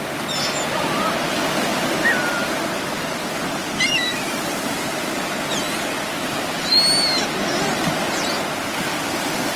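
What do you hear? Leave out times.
Steady wash of surf breaking on the beach, with several short, high calls from gulls scattered through it.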